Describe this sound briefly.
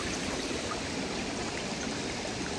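A small stream or brook babbling steadily as a faint, even rush of running water, with an occasional faint click.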